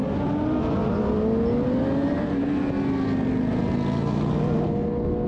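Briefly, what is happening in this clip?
Several sport-bike engines revving and accelerating together, their pitches sweeping up and down and overlapping.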